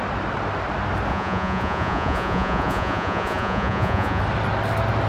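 Steady low engine hum from an idling vehicle, over a constant wash of outdoor traffic noise.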